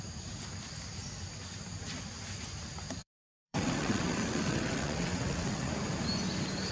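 Steady outdoor background noise: a low rumble and hiss with a faint, steady high whine over it. It cuts out for about half a second around three seconds in and comes back a little louder.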